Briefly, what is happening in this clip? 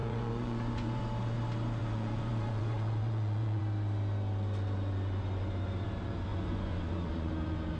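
Turbocharged Toyota 3S-GTE BEAMS inline-four in a Celica ST185 rally car, heard from inside the cabin while driving.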